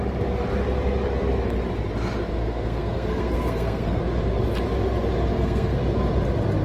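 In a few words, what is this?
van engine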